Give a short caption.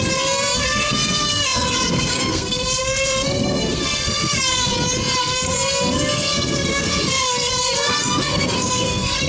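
Control-line combat model planes flying circuits, their small two-stroke engines running flat out in a continuous high-pitched whine. The pitch rises and falls over and over as the planes circle and dive, and the tones of more than one engine cross each other.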